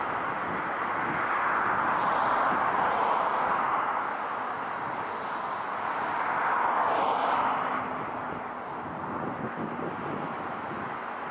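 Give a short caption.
Jet engines of an Airbus A330-300 airliner on final approach.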